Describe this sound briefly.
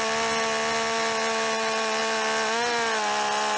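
Stihl two-stroke chainsaw running at full throttle, cutting a lap notch into a squared timber beam. It makes three long cuts.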